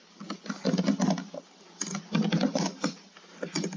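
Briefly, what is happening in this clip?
Typing on a computer keyboard: quick runs of keystrokes in short bursts, with brief pauses between them.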